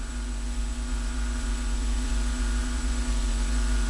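Steady electrical mains hum with a faint hiss, a low buzz with a thin high whine above it, growing slowly a little louder.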